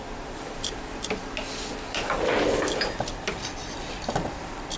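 Scattered light clicks and small taps of a smartphone being handled and fitted into a bench phone holder, with a quick cluster of them and a brief rustle a little past two seconds in.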